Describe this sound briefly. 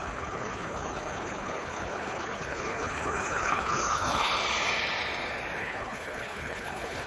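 Model railroad coal train of hopper cars rolling past close by: a steady rolling rush of wheels on track.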